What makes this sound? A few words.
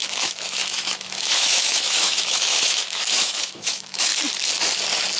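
plastic packaging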